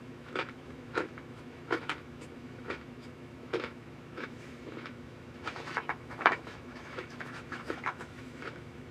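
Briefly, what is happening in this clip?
Hard cornstarch chunks being bitten and chewed close to the mouth.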